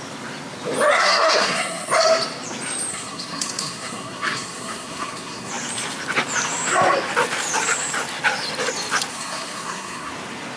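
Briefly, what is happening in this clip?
Belgian Tervuren dogs vocalizing as they play.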